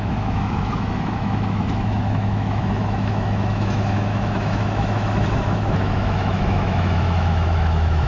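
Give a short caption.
Heavy diesel engine of an earthmoving machine running steadily under load.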